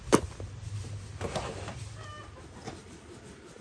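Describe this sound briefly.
A domestic hen clucking a few times.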